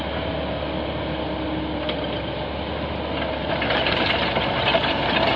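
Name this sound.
excavator engine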